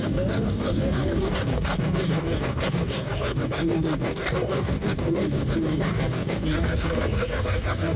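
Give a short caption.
A thin saw blade, worked by hand, sawing slots into a plastic PVC pipe: continuous quick back-and-forth rasping strokes.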